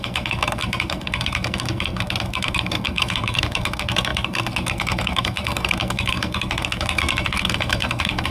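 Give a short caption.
Mechanical keyboard with Emogogo linear switches and KAT Space Cadet keycaps in a one-piece bent steel case, being typed on continuously. The keystrokes have a fairly metallic sound.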